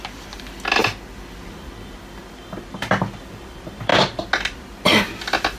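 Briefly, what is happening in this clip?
Handling noise of a small travel iron and a folded cloth on a desk.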